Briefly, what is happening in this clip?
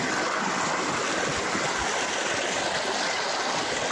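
Shallow creek water running steadily over smooth sandstone bedrock and into a pool.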